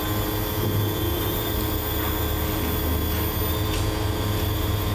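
A steady mechanical drone with a low hum, even in level and pitch throughout.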